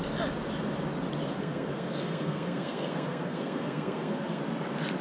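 Steady outdoor city street background: a low, even hum of distant traffic, with a few faint high chirps and a small click.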